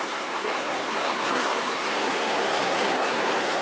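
River water rushing over a shallow riffle, a steady hiss.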